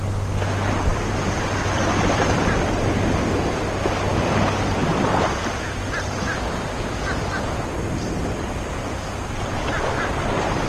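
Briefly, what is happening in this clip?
Small waves lapping and sloshing around shallow water, with wind buffeting the microphone and a low steady hum underneath.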